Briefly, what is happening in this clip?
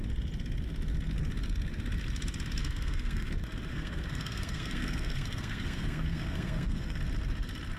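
Single-cylinder diesel engine of a two-wheel walking tractor running steadily under load while it hauls a trailer of rice sacks through deep mud.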